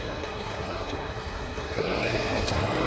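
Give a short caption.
Basketball arena sound of the broadcast.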